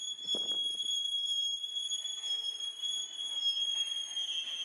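Freight train of open box wagons rolling slowly past, its wheels giving a steady, loud, high-pitched squeal over the rumble and occasional knocks of the wagons. The squeal dips slightly in pitch near the end.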